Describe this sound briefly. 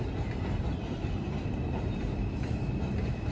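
R142 subway train running along the track: steady wheel and rail noise with clatter and faint wheel squeal.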